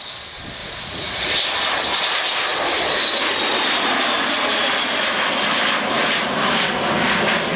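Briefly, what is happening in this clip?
Three-engined Dassault Falcon business jet taking off and climbing away at take-off power.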